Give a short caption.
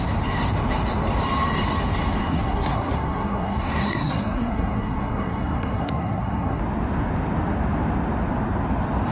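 British Rail Class 153 diesel railcar passing close and pulling away.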